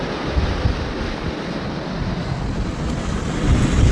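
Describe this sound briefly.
Wind buffeting an action camera's microphone.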